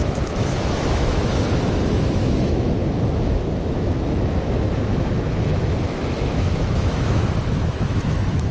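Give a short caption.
Small surf waves breaking and washing in foam, with steady wind noise buffeting the microphone.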